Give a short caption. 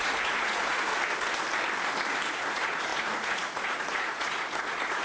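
Seated audience applauding.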